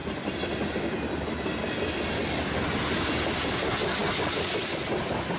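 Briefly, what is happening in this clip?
Freight train passing close by.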